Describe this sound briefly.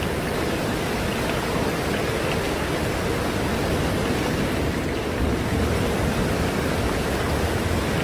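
Heavy rain falling steadily on leaves and wet ground, with runoff pouring off a roof edge.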